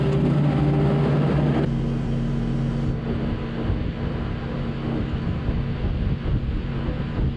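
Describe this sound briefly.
Farm tractor engine running steadily.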